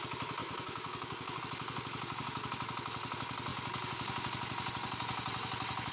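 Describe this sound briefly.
Hand tractor's small single-cylinder engine running steadily under load while it pulls through wet paddy mud, a fast even chugging that grows gradually louder as the tractor comes closer.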